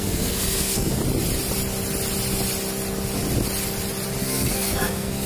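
The engine of a wooden outrigger boat under way, humming steadily, with wind buffeting the microphone and water rushing past the hull.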